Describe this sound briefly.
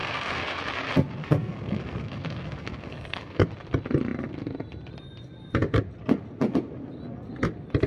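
Fireworks display.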